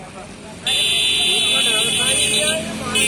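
A vehicle horn blares loud and steady for about two seconds, starting a little over half a second in. It sounds again just before the end, over men's voices.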